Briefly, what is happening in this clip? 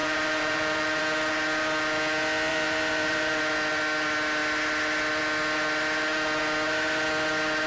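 SunnySky brushless electric motor and propeller of a fixed-wing FPV plane in flight, a loud steady whine picked up by the onboard camera.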